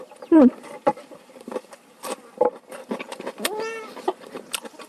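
Close-up eating sounds: chewing and lip-smacking clicks of rice eaten by hand. A short falling cry, the loudest sound, comes about half a second in, and a cat meows once about four seconds in.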